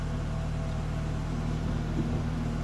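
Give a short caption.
Steady low hum of a BMW 428i's four-cylinder turbo petrol engine idling, heard from inside the open cabin.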